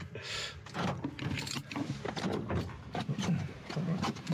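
Irregular clicks and knocks inside a camper van's cabin, over a low hum.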